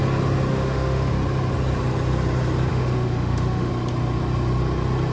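Snowmobile engine running at a steady speed while the sled travels along a snowy trail, an even drone that holds one pitch throughout.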